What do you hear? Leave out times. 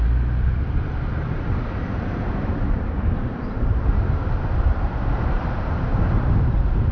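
Jeep Wrangler engine briefly idling at a stop.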